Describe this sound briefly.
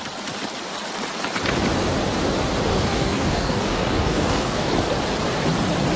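Rushing river water running over rocks, a steady noise.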